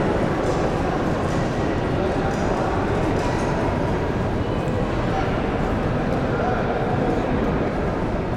Hbf Bremen - main station hall ambience
Bremen Hauptbahnhof, main station, holiday evening ambience at the entry hall
(Sony PCM D50, Primo EM172)